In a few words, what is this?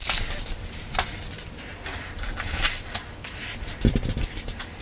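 spray can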